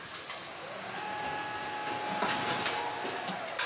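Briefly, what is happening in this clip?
Car assembly-line machinery running.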